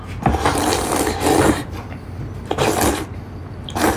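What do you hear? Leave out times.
A man slurping udon noodles from a bowl.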